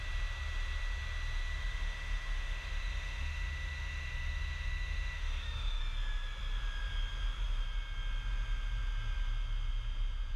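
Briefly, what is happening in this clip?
F-100 Super Sabre's J57 turbojet running, a loud high whine over a steady low rumble.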